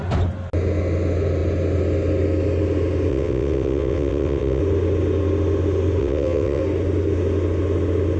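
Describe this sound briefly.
Tracked skid steer's diesel engine running steadily under load while it shifts a large pine log onto a dump trailer, with a higher whine coming and going.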